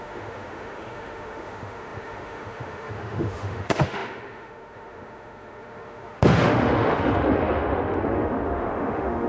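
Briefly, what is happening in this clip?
4-inch cylinder salute shell set off on the ground.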